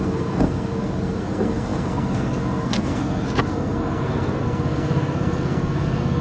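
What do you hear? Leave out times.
Steady engine hum and road noise of a moving vehicle heard from inside the cabin, with a couple of faint clicks.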